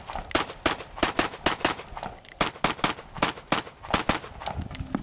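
Rapid gunfire from a long gun on steel targets: about sixteen sharp shots, mostly in quick pairs, stopping a little under four and a half seconds in.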